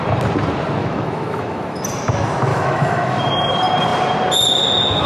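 Basketball bouncing on a hard gym court amid the hall's steady background noise, with short high squeaks from about two and a half seconds in.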